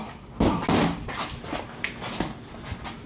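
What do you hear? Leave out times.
Boxing gloves striking leather focus mitts in quick one-two combinations.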